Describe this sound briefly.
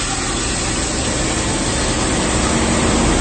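Steady, loud rushing hiss with no distinct tones, slowly growing a little louder.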